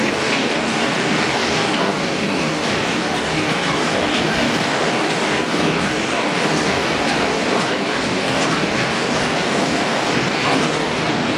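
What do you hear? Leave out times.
Industrial waste shredding line running: a dense, steady clatter of shredded scrap riding the belt conveyors and tumbling off their ends, over the running machinery.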